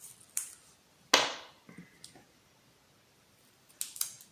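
Small craft scissors making a few short snips through a strip of 3D foam tape, the loudest about one and a half seconds in, with a pause before two more near the end.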